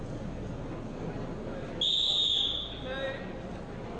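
A referee's whistle blown once, a single loud, high blast of just under a second, about halfway through. It is the kickoff signal for the second half, which the robot players listen for to start play. A murmuring crowd in a large hall is heard throughout.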